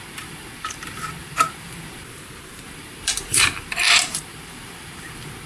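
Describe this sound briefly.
Small clicks and taps of a thin metal spatula working BB cream out of a cosmetic bottle over a glass baking dish.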